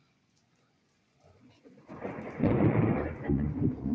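Thunder after a lightning flash: almost nothing for the first second and a half, then a low rumble that builds into a loud, crackling roll and begins to fade near the end. Rain falls underneath.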